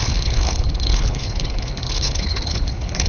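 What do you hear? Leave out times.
Spinning reel being worked against a hooked sturgeon.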